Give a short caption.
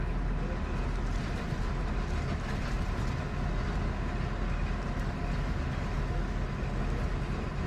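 Interior noise of a LAZ-42021 bus cruising on the highway: the engine and tyre and road noise heard from inside the cabin as a loud, steady drone with no changes.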